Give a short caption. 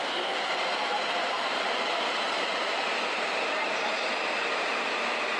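E7 series Shinkansen train pulling into the platform, its running noise and motor whine slowly falling in pitch and fading as it slows.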